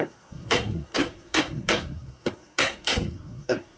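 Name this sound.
mallet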